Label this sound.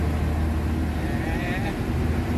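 truck engine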